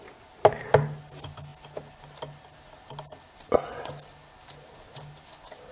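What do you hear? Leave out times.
Small scattered clicks and taps of metal tweezers handling tiny screws at a camera lens's metal mount.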